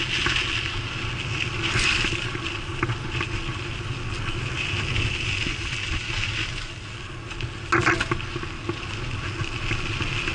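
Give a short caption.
Mountain bike riding fast along a dirt singletrack: tyres crunching over grit and small stones, with a steady rattle and buzz from the bike and its camera mount and scattered small knocks.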